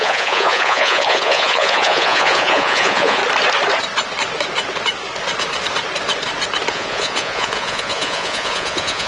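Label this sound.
stream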